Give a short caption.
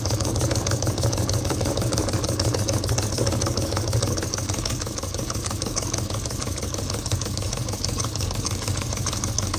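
Homemade solenoid engine running: a copper coil wound on a syringe drives a neodymium-magnet plunger and crank to spin a flywheel, making a rapid, steady mechanical clatter.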